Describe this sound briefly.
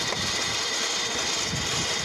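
GM 3800 Series II V6 idling unevenly, with irregular low thuds: it is misfiring, with no spark at cylinders 2 and 5, whose ignition coils need replacing.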